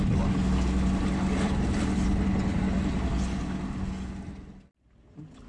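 Fishing boat's engine running with a steady hum, fading away about four and a half seconds in.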